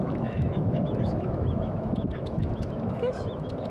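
Mallard ducklings peeping: many short, high calls in quick succession over a steady low background noise.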